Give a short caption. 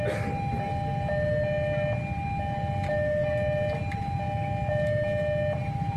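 Level-crossing warning bell sounding a steady alternating two-tone chime, high and low notes taking turns at an even pace: the signal that the crossing is closed for an approaching train.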